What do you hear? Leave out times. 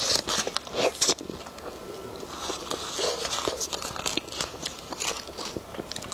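Close-miked eating sounds: a person biting into and chewing a soft persimmon-shaped dessert, with wet mouth and lip noises.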